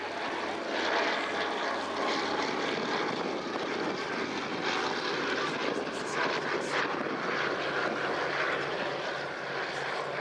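The two radial piston engines and propellers of a Consolidated PBY-5A Catalina flying boat in flight, a steady drone with a pulsing low beat underneath.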